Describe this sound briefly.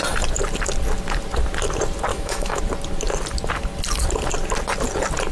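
Close-miked chewing of seafood rosé pasta made with Chinese glass noodles and dumpling pops.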